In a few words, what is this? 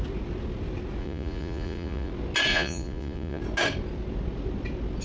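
hand tool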